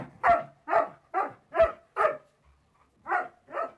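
German shepherd barking: six quick barks in a row, then a short pause and two more.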